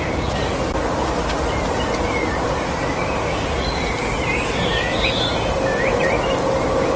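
Small songbirds chirping and twittering faintly, the calls busiest about halfway through, over a steady outdoor background hiss with a faint hum.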